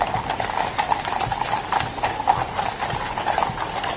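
Clip-clop of the shod hooves of a column of Household Cavalry horses walking on a paved road: many hooves striking in a dense, irregular patter.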